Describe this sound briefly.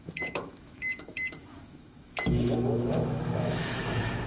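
Admiral microwave oven: several short keypad beeps as the time is entered.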